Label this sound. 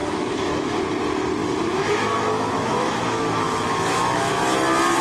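drag car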